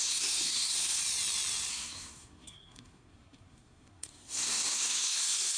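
Corded electric drill boring into the pressed-steel housing of a washing machine spin-dryer motor, drilling out the fastened joints to open the casing. It runs for about two seconds, stops, and starts again about four and a half seconds in.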